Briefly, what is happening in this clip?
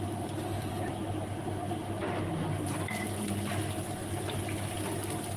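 Chopped garlic and onion sizzling in hot olive oil in a nonstick frying pan while a wooden spatula stirs them, with short scrapes and knocks against the pan.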